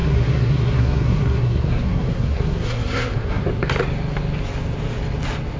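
Low steady electrical hum from the battery-charging setup, easing off a little past the middle, with a few faint clicks and knocks as the phone is handled.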